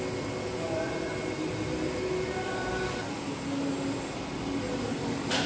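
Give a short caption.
Large-format UV inkjet printer running as its print carriage shuttles across the vinyl: a steady mechanical hum with a motor whine that shifts pitch now and then.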